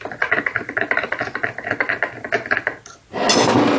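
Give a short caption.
A thin plastic straw stirring a milky white liquid fast in a drinking glass, with rapid, even clicking against the glass.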